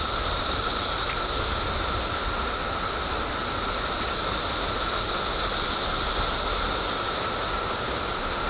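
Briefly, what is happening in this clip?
Chorus of Brood X periodical cicadas in the trees: a loud, steady high-pitched drone with a lower steady tone beneath it, the high drone swelling and fading several times.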